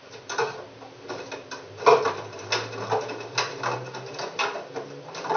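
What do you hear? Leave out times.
LG front-loading washing machine.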